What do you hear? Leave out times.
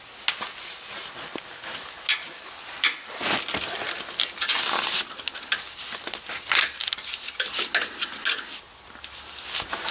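Screwdrivers prying a worn, cracked rubber bump stop out of its metal holder on a 2002 Chevrolet Silverado's front suspension: irregular sharp metal clicks and clinks of the blades against the bracket.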